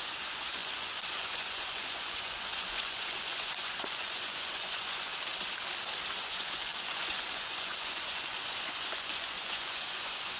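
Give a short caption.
Steady rainfall: an even hiss, with scattered sharp ticks of single drops striking.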